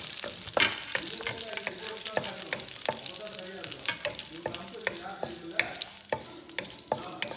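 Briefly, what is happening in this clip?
Curry leaves and dried red chillies sizzling in hot oil in a nonstick wok, stirred with a wooden spoon that clicks and scrapes against the pan.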